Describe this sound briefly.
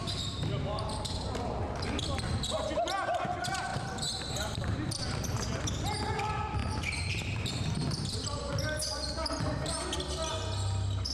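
Basketball game sound in a large gym: a ball bouncing on the hardwood floor amid players' voices.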